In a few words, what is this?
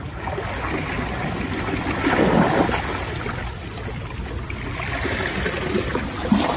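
waves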